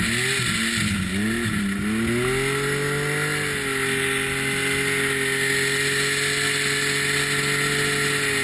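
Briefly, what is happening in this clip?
Snowmobile engine revving up and easing off as it pushes through deep powder snow.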